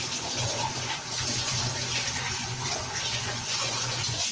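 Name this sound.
water tap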